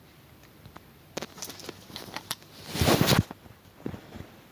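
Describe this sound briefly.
Bubble wrap packaging being handled, crinkling and rustling in two bursts with a few sharp clicks.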